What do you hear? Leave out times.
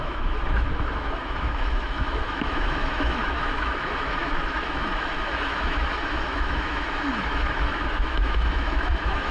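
River running fast in very high water: a steady rush of water, with a heavy low rumble underneath.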